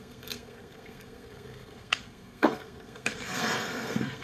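A few light taps and clicks from a cardboard box being handled, then a stretch of rustling, scraping packaging starting about three seconds in as the box is opened.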